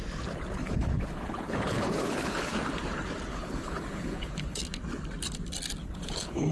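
Wind blowing across the microphone with water lapping against shoreline rocks, a dull thump about half a second in and a louder gust soon after. Near the end come a run of short clicks and rustles from handling the rod and reel.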